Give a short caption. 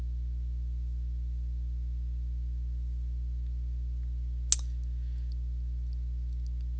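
Steady low electrical hum, with one sharp click late on.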